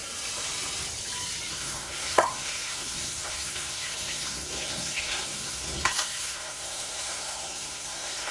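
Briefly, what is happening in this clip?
Cold tap water running into a kitchen sink as freshly boiled naengmyeon noodles are rinsed to wash off their starch, with a few sharp clinks of cookware.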